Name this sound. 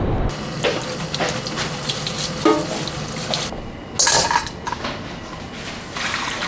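sink tap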